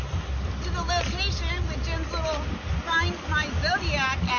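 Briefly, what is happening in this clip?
A woman talking over the steady low rumble of a motor yacht under way, its engines and wake running underneath the whole time.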